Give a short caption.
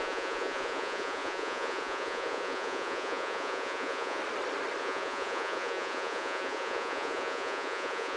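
River water flowing: a steady, even rush with no breaks or individual splashes.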